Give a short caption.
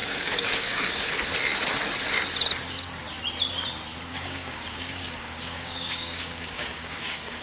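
Tropical forest ambience: a steady high-pitched drone of crickets and other insects.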